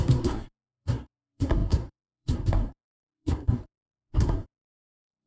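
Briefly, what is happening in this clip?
About a dozen short knocks and clicks from mouse and desk handling, each a brief burst with dead silence between.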